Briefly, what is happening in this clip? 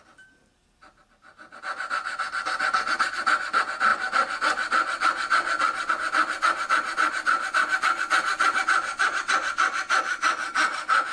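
Fret saw with a very fine blade cutting out the waste between dovetail tails, in quick, even strokes.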